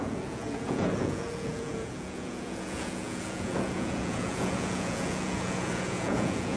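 Water-well drilling rig's engine running steadily while its drilling bucket is emptied of wet spoil, with a sharp knock about a second in and another near the end.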